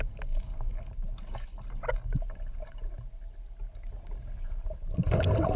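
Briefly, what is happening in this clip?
Underwater sound through an action camera's housing: a low rumble with scattered clicks and pops.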